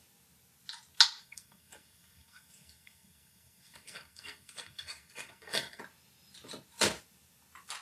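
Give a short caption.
Sporadic small clicks and taps from work on a laptop hard drive and its metal mounting bracket: tiny screws being undone with a precision screwdriver, and small metal parts handled and set down on a work mat. The sounds are faint.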